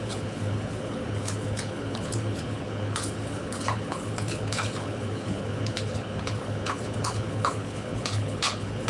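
Plastic spatula scraping and tapping against a plastic bowl to knock diced pepper out, giving scattered light clicks and a quick run of about six taps near the end, over a steady low hum.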